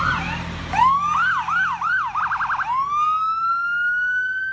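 Fire department vehicle's siren: about a second in it gives four rising whoops, then a short burst of rapid yelps, then a long slow rising wail that holds to the end. Under the start, the low, steady rumble of a heavy truck engine passing close by.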